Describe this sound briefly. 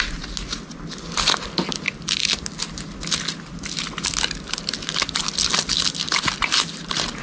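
Hand tools cutting and prying at a sewing machine's casing to get a cover off: a long run of irregular clicks, crackles and scrapes.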